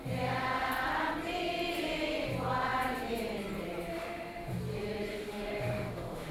Mengjia Longshan Temple, Taipei City - Chant Buddhist scriptures